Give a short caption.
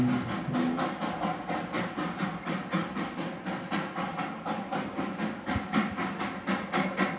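Darjeeling Himalayan Railway steam locomotive working, its exhaust chuffing in a fast, even beat.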